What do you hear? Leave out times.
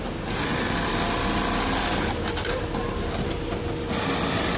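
Industrial programmable pattern sewing machine stitching through denim held in its template clamp.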